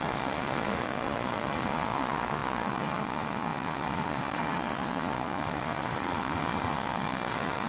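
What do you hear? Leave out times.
Steady, dense road traffic noise from cars and trucks passing, with faint thin high tones running above it.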